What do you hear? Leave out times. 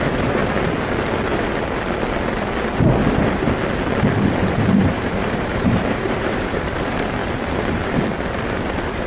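Torrential rain pouring steadily on a camping tent, with thunder.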